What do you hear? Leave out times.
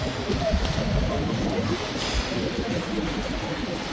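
Indistinct talking, too faint or jumbled to make out, over a steady background rumble.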